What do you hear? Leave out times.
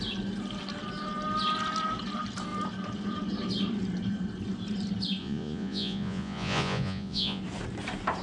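Diesel fuel pouring steadily from a large plastic jug through a funnel into a UTB tractor's fuel tank.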